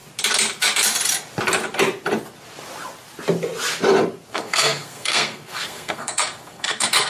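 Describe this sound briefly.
Irregular clinks, knocks and scrapes of hard parts being handled on a Bosch RA1181 router table, as its fence is set onto the table and its mounting bolts are fitted through the slots.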